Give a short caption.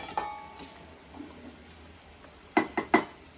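Metal kitchenware being handled.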